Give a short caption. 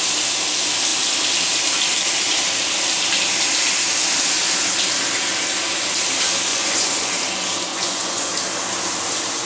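Shower spray running steadily and splashing into a bathtub and over a wet cat held under it. The hiss of the water softens briefly a few times.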